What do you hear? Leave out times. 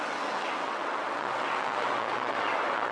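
A road vehicle passes, its noise swelling to a peak mid-way and fading away.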